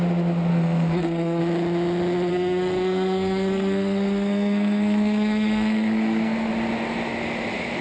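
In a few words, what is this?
motorboat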